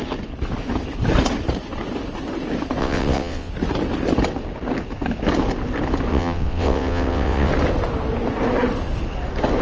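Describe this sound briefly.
Mountain bike riding down a dirt bike-park trail: tyres rolling over the dirt with wind rush on the microphone, and frequent rattles and knocks as the bike hits bumps.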